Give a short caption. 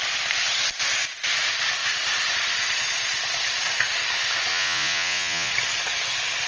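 Sliced button mushrooms and vegetables sizzling in a hot wok with a steady frying hiss, stirred and turned with a metal spatula.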